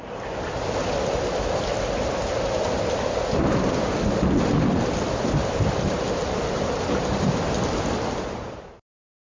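Thunderstorm sound: steady heavy rain with rolling thunder, loudest about three and a half to four and a half seconds in, fading in at the start and fading out near the end.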